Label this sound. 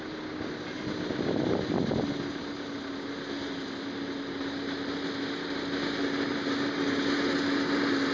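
vehicle engine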